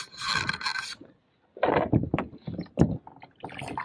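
Hiss for the first second, then a brief cutout, then a run of separate knocks and scrapes against a plastic fishing kayak as a hooked kokanee salmon is brought alongside.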